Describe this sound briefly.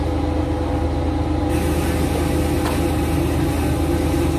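Steady drone of the heavy diesel engines of a TR-500M mobile crane and a trailer truck running at a constant pitch.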